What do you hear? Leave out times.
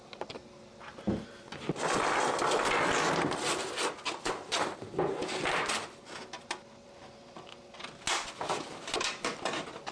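Thin metal sheets being handled and cut: irregular crinkling clicks and clatters.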